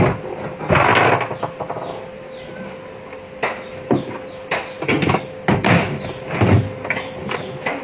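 Electric rice cooker being handled on a workbench: irregular knocks, a brief rattle about a second in, and several sharp clicks of its lid and metal body, the loudest a little before the end. A faint steady hum runs underneath.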